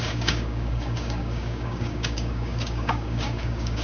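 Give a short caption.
A cat rummaging in a cardboard box of toys.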